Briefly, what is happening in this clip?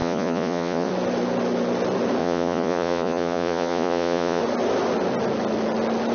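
Honda NC700 motorcycle's 670 cc parallel-twin engine running at expressway speed under a loud, steady rush of wind and road noise. The engine note drifts up and down with speed changes.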